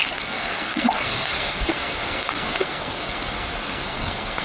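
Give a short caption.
Rocks being shifted and pried by hand and with a long bar.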